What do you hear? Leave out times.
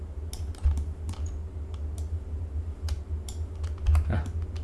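Computer keyboard keystrokes and mouse clicks, short and irregular, over a steady low hum.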